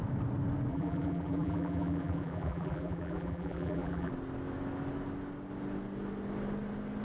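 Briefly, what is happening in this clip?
A car's engine heard from inside the cabin at speed on a race track, over steady tyre and wind noise.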